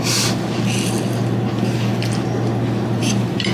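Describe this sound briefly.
A utensil working through wet shrimp ceviche in a glass baking dish.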